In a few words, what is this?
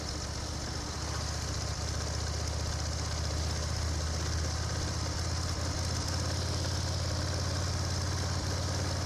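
motorcycle engine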